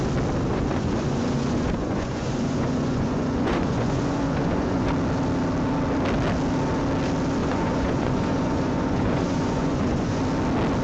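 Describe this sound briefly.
Cigarette-style speedboat running flat out, its engine droning steadily under rushing wind and water spray.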